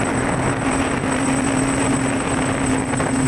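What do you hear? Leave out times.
F450 quadcopter's electric motors and propellers humming steadily while it climbs, heard from its onboard camera.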